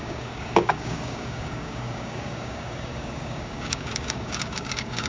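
Steady low hum of a small freezer's refrigeration condensing unit running. A sharp knock comes about a second in, and a quick run of sharp clicks near the end.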